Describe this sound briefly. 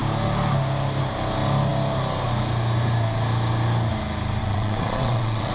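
Polaris RZR 900 side-by-side's twin-cylinder engine running on the trail, heard from inside the open cab, its pitch rising and falling as the throttle is worked, with a few brief easings off the gas.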